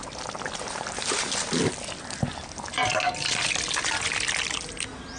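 Thick, cooked country-chicken and green jackfruit curry sloshing wetly as it is stirred and scooped in the pot, with a few sharp clicks of the utensil about two and three seconds in.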